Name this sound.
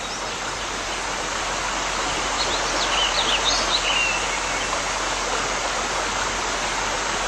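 stream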